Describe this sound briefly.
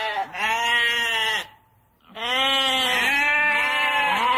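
Goat bleating.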